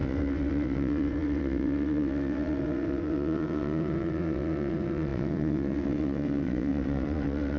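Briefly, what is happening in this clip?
A Suzuki sport motorcycle's engine running hard at high revs on track.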